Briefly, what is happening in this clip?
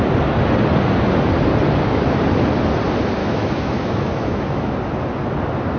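Small ocean waves breaking and washing up a sandy beach.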